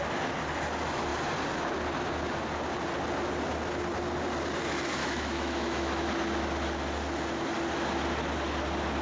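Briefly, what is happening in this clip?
Loud, steady city street traffic noise.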